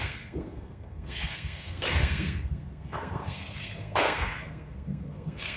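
Short hissing swishes, about one a second, from a group of Xingyi practitioners stepping and punching through crushing-fist (beng quan) drills: feet sliding on a tiled floor, clothes and forceful breaths with each strike.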